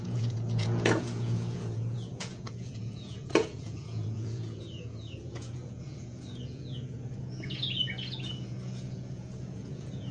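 Small metal clicks and taps as a washer and nut are fitted onto a bolt by hand, with one sharper click about three seconds in. From the middle on, a bird chirps in short quick notes, over a steady low hum.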